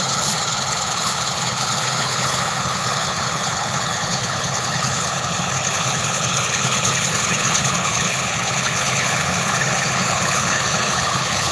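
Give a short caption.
New Holland 8070 combine harvester running steadily while it harvests: a loud, even drone of its diesel engine and threshing machinery.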